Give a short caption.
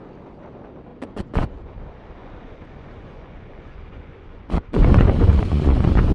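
Wind noise on the microphone of a moving motorcycle.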